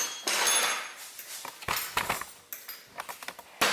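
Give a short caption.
Metal tools and parts clinking and clattering on a steel workbench.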